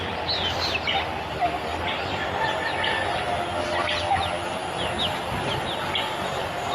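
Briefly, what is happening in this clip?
Birds chirping: many short, quick calls repeated throughout, faint over a low background noise.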